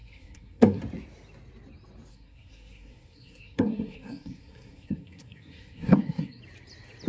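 A metal-topped wooden beehive lid being handled and set down onto a wooden hive box: four sharp knocks, the loudest about half a second in and the rest in the second half. Small birds chirp in the background.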